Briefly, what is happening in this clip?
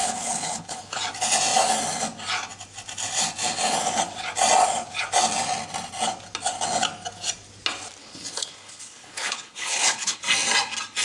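A small Japanese carving knife (kuri kogatana) paring and scraping a wooden cup's handle.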